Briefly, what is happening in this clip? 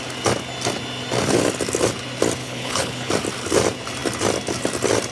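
Electric hand mixer running steadily, its beaters creaming butter and sugar and clattering against a stainless steel bowl.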